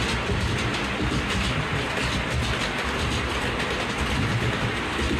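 Train rolling along the track, a steady running noise with irregular clicks and knocks of wheels over the rails.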